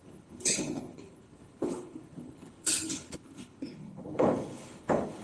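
Glassware clinking and knocking as it is handled and set down on the kitchen counter: about six separate clinks and knocks, roughly one a second.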